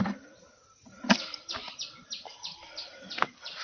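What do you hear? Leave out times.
Cooked rice being scooped by hand from a large metal cooking pot and dropped into a plastic bucket, with soft wet plops and scrapes. Runs of short, high chirps repeat throughout.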